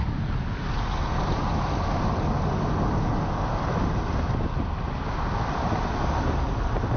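Steady road and wind noise of a car driving at speed, heard from inside the cabin, heaviest in the low end.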